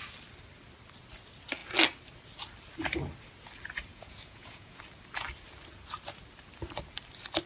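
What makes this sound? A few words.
slime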